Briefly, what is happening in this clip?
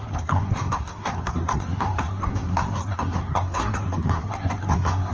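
A carriage horse's hooves clip-clopping steadily as it pulls the carriage, over a steady low rumble of the carriage rolling along.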